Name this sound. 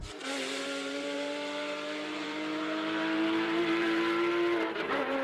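car engine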